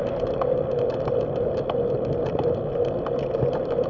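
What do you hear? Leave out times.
Bicycle rolling steadily along a paved path, picked up by a camera riding on the bike: a continuous hum of tyres and drivetrain with frequent light ticks and rattles.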